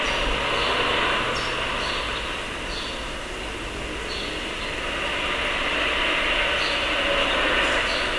corridors, mladinska - intercom, swifts, street voices
Slovenija, 11 June 2014, ~09:00